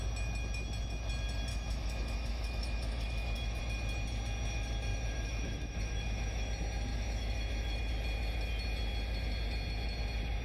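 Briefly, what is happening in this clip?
HGMU-30 diesel-electric locomotive and its passenger train pulling out, with a loud, steady engine rumble and rolling wheel noise that grow slightly louder.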